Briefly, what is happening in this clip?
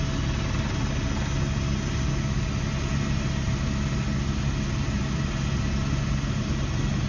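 Helicopter in flight heard from inside the cabin: a steady drone of rotor and engine with a low hum that stays level throughout.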